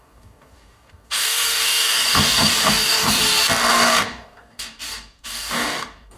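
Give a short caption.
Cordless drill with a long bit boring into a plywood cabinet panel.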